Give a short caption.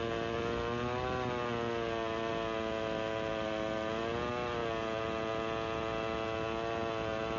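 Craftsman two-stroke chainsaw with a homemade dual-port muffler.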